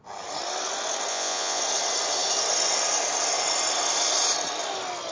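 Sliding mitre saw starting up and cutting through a hardwood board, then the blade spinning down with a falling whine after about four and a half seconds.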